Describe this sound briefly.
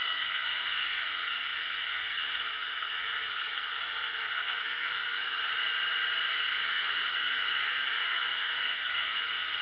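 Motorcycle riding at town speed, heard from a camera mounted on the bike: a steady mix of engine, wind and road noise, with slight slow shifts in pitch as the speed changes.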